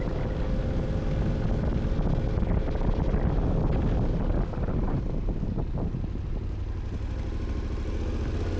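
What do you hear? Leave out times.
KTM 1290 motorcycle's V-twin engine running at low, fairly steady revs while ridden slowly, its pitch wavering a little, over a steady low rumble.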